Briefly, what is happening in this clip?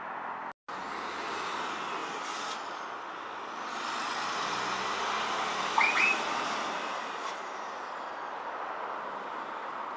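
Heavy road traffic at a junction: a steady wash of engine and tyre noise.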